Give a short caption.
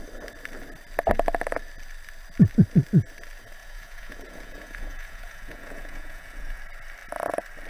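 Underwater sound through a camera housing mounted on a speargun: a faint steady high tone under scattered clicks and knocks from the gun and diver's gear.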